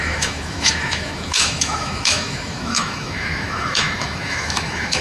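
Thin transparent plastic sheet clicking and crackling in the fingers while a cotton wick is pushed through a hole in its centre: a string of irregular sharp clicks, the loudest about one and a half seconds in.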